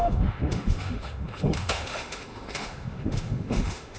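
Street ambience with a brief voice at the start, then about seven irregular sharp clicks and knocks over a low, steady rumble.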